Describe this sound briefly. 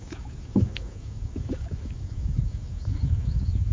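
A hooked largemouth bass splashing at the surface as it is reeled to the boat and lifted aboard, with a few short splashes and knocks.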